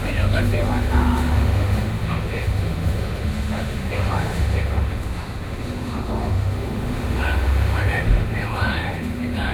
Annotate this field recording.
Activity center for the elderly in the community, Entertainment elderly, Binaural recordings, Zoom H4n+ Soundman OKM II